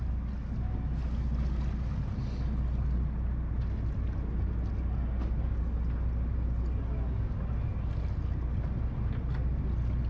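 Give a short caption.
Steady low hum of a boat's engine running, with a few faint scattered clicks and knocks.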